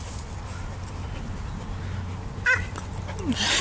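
A short, high-pitched vocal 'ah' about two and a half seconds in, after a stretch of faint steady background, followed by a brief breathy sound near the end.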